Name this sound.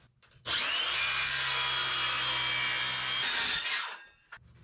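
circular saw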